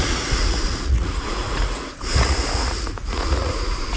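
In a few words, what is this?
breathing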